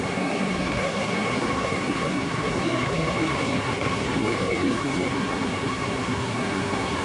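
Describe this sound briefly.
Queensland Rail suburban electric train running past.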